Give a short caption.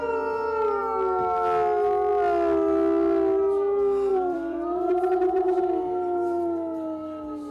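Several wolves howling together: long, drawn-out howls that overlap and slide slowly up and down in pitch. The chorus fades a little.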